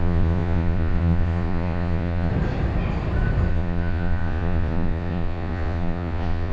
in the MRT Station, Sony PCM D50 + Soundman OKM II